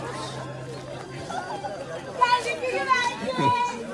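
A group of people talking and calling out over one another, with a loud, pitched voice shouting in the second half. A low steady hum stops about one and a half seconds in.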